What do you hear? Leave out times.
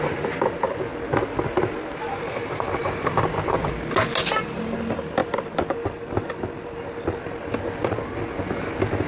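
Screwdriver working the small screws out of a plastic fan base: scattered light clicks and scrapes of metal on plastic.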